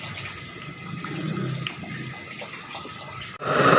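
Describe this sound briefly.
A long metal spatula scrapes and knocks against a large metal pan while stirring thick coconut-milk rendang, in scattered clicks with a few louder knocks.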